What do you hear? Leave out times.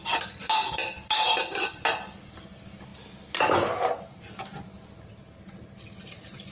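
Boiled dried peas and their water poured from a metal pressure-cooker pot into an aluminium kadhai of masala gravy.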